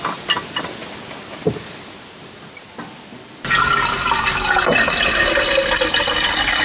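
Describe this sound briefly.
Liquid running from a stainless-steel dispenser's tap into a metal tumbler.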